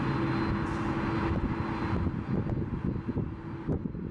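Boeing 767 freighter's twin turbofan engines at low taxi thrust: a steady jet engine noise with a faint held hum, and scattered light clicks.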